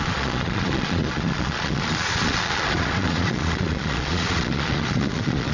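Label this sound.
bulldozer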